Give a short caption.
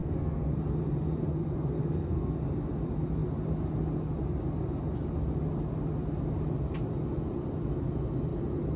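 Steady cabin roar of an Airbus A320 in flight on approach, the noise of its CFM56-5B engines and the airflow heard from a window seat.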